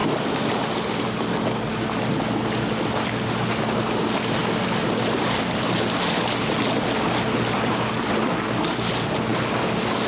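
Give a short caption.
A boat's engine running steadily with a constant hum, under wind on the microphone and water noise.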